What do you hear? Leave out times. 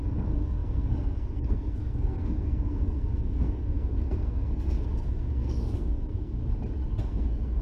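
Diesel locomotive running steadily along the track: a low engine rumble with wheel-on-rail noise and occasional clicks over the rail joints.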